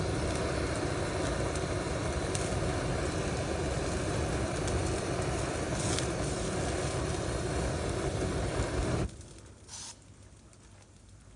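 A jet of flame, used to burn out a bees' nest, runs loud and steady with a faint hum underneath, then cuts off suddenly about nine seconds in.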